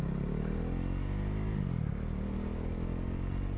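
Motorcycle engine accelerating. Its pitch climbs for about two seconds, drops at a gear change, then climbs again.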